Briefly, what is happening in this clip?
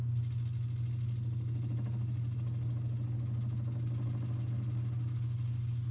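Metal lathe switched on, its motor running with a loud, steady low hum.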